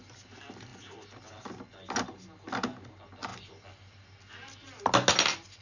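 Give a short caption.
Metal hand tool clicking and clinking as a screw is turned in the plastic housing of a Miele vacuum cleaner with a T-handle screwdriver.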